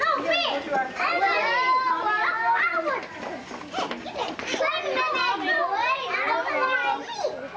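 Several young children's voices chattering and calling out at once, high-pitched and overlapping, with a brief lull near the middle.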